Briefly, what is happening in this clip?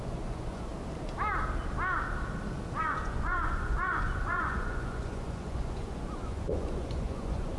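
A crow cawing.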